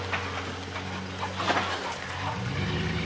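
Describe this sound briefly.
Jeep engine running low and slow while crawling over rock.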